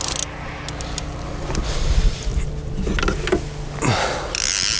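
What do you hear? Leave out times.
A fishing reel being cranked, its gears clicking irregularly, over the steady low hum of the boat's outboard motor running at trolling speed.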